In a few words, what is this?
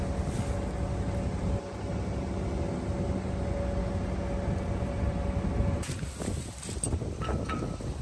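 telehandler engine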